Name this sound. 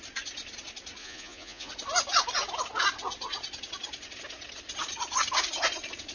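egret chick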